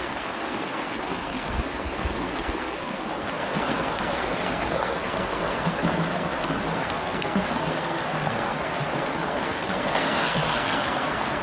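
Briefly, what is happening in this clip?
Shallow, fast river running over stones.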